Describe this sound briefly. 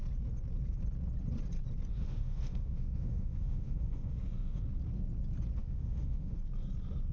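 Steady low rumble of road and engine noise inside a moving car's cabin.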